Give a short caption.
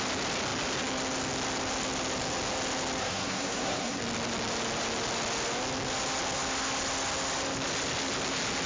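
RC model T-28 Trojan in flight, picked up on board: a loud, steady rush of airflow noise over the drone of its motor and propeller.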